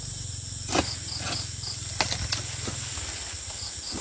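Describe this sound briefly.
Insects buzzing steadily at a high pitch with repeated chirping, broken by several sharp knocks as a pole-mounted harvesting blade strikes the frond bases of an oil palm.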